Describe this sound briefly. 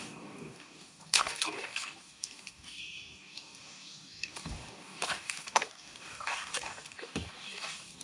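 Kayak paddling in calm swamp water: paddle blades dipping and pulling, with drips, small splashes and irregular sharp clicks and knocks.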